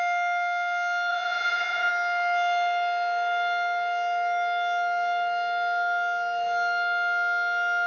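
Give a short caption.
Federal Signal 2001 rotating outdoor warning siren sounding a steady held tone with no rise or fall in pitch, its loudness swelling slightly as the rotating horn sweeps past. The siren is being tested.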